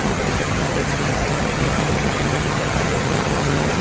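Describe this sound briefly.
Fast-flowing river rushing over rocks, a steady, even roar of white water.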